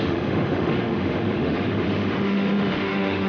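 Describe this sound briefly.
Steam locomotive running at speed.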